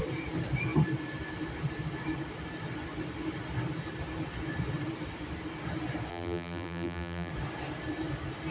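Inside a Metrolink commuter train coach in motion: steady rumble of the car riding on the rails with a steady hum, and one louder knock about a second in.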